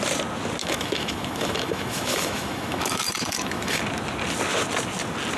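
Two cats eating from bowls: scattered crunches and clicks of dry kibble being chewed and knocking against the bowl, with a short rattling clatter about two and a half seconds in.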